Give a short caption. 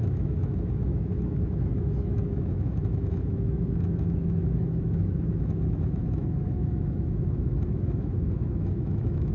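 Steady cabin noise of an Airbus A320-214 in flight, heard from a passenger seat: the hum of its CFM56-5B engines and the rush of air over the fuselage, with faint engine tones drifting slowly up and down in pitch.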